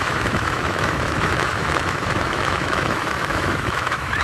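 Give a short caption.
Motorbike riding along an open road.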